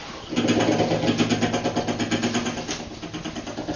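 An engine running with a low hum and a rapid, even pulse, starting about half a second in and slowly fading.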